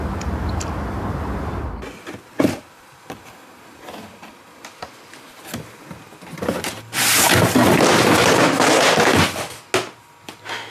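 A low outdoor rumble that cuts off about two seconds in, then scattered knocks and, near the middle, a few seconds of loud scraping and rustling as cardboard boxes are shifted and pulled down from a stack.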